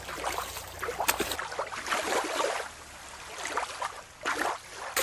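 Water splashing and sloshing in shallow water. Near the end a toy orca is swept through the shallows, sending up a splash.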